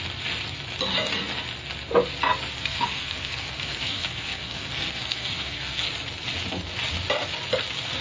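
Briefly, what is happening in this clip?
Fried rice sizzling in a cast iron pan while two metal spoons stir and scrape it, clicking against the pan.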